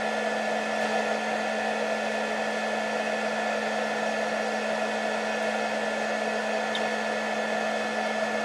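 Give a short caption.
Handheld heat gun running steadily, a blowing fan noise with a steady motor whine.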